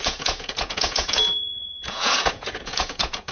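Manual typewriter typing: a fast run of key clacks, the margin bell dings once about a second in, the carriage is pushed back with a short sweep, and rapid keystrokes start again.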